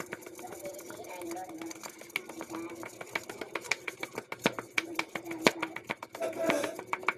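Fingers pressing and pushing soft pizza dough out across a buttered aluminium pizza pan: a run of faint, light clicks and taps from the hand and pan, coming faster in the second half.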